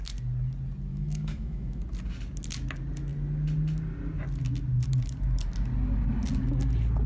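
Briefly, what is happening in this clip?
Honeycomb beeswax sheet being pressed and rolled around a cotton wick by hand: scattered light clicks and crackles of fingers on the wax and the table, over a low steady hum.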